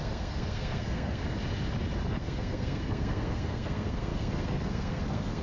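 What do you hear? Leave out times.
Wind buffeting the GoPro's built-in microphone at road speed on a BMW R18 motorcycle, a steady low rumble with the bike's 1800 cc boxer twin engine faint beneath it.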